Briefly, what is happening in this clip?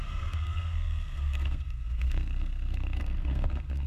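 Rotax Max Junior kart's 125cc single-cylinder two-stroke engine, heard onboard at racing speed, its pitch climbing and falling again and again as it accelerates and lifts for corners, over a heavy low rumble.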